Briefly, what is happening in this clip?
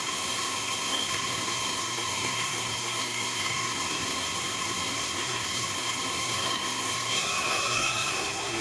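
A power drill spins a teak dowel in a homemade table-saw lathe, its motor giving a steady high whine over a rough rushing noise from the work.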